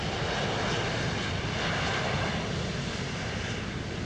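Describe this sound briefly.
Airbus A330-200 jet engines (Rolls-Royce Trent 700s) running as the airliner rolls out along the runway after landing. It is a loud, steady rush of jet noise that swells and eases several times.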